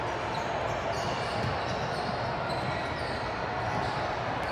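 Basketball game in a gym: the ball bouncing, sneakers squeaking in short high chirps, and a steady murmur of voices.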